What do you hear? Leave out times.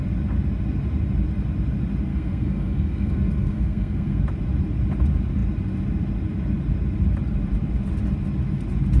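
Cabin noise of a Boeing 737-800 taxiing, heard from a seat over the wing: the CFM56 engines at idle and the gear rolling make a steady low rumble. A few brief knocks break it.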